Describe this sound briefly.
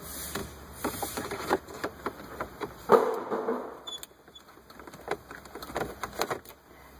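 Hard plastic clicking, knocking and scraping as a replacement blend air door actuator is handled and fed into the opening behind the dashboard. The clicks come irregularly.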